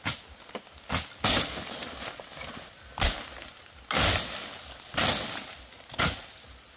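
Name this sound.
machete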